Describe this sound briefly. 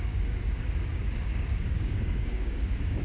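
Wind buffeting the microphone on the open deck of a ferry under way.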